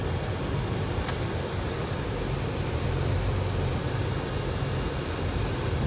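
Steady low rumble of a car heard from inside the cabin while it drives slowly through a parking lot: engine and tyre noise.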